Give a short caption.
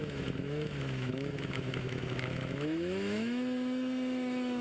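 Racing snowmobile engine heard from on board, rising and falling in pitch as the rider accelerates and backs off through the trail.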